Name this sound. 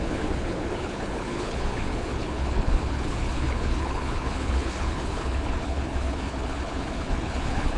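ocean waves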